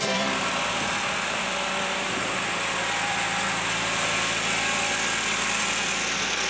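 Atlas Copco portable air compressor's engine running steadily, an even hum with no change in speed.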